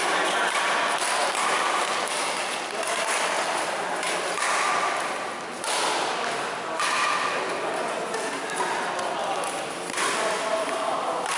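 Badminton rally in a large echoing hall: a string of sharp racket hits on the shuttlecock, with players' shoes moving on the wooden court floor.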